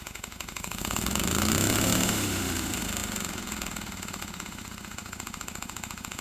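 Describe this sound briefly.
Paper model single-cylinder air engine running and puffing rapidly through its homemade paper exhaust.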